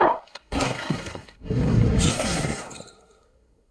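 Crashing and shattering, like breaking glass, in a few noisy bursts. The loudest comes about two seconds in, and they die away near the end.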